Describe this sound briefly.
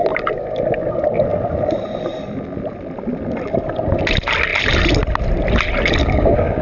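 Muffled underwater noise heard through an action camera's waterproof housing: a steady low rushing of water with gurgling.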